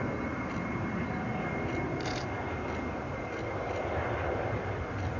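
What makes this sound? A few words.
airplane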